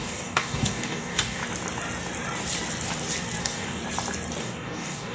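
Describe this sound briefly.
Pot of chicken broth simmering faintly on the stove, with a few light knocks as bitter melon leaves go into the pot and a ladle stirs them in.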